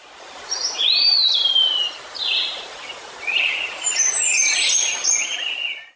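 Songbirds singing: a run of chirps and whistled, gliding phrases over a faint outdoor hiss, which stops suddenly about six seconds in.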